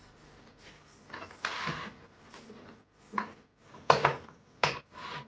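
Curtain being hung on a ceiling curtain rail: a few short clicks and scrapes of the hooks going onto the rail's runners, with rustles of the curtain fabric, the sharpest about four and four and a half seconds in.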